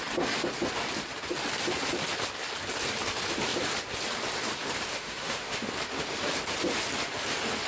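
Bagged soil being poured out of a plastic sack into a raised bed: the sack rustles and crinkles and the soil patters and hisses as it falls, with uneven clicks and knocks as the bag is shaken.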